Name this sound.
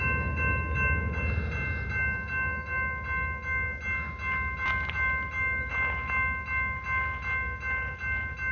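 crossing bell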